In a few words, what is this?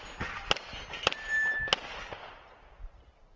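gunshots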